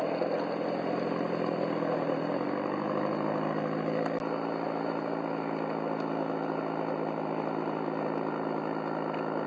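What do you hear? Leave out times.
Simulated diesel engine sound from the electric model railbus's onboard sound unit.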